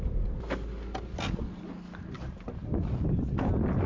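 Car cabin rumble from engine and dirt-track road noise, fading as the car slows, with a few short knocks. A louder rush of noise comes in near the end.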